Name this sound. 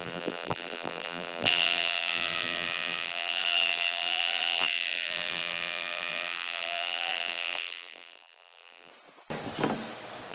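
mallet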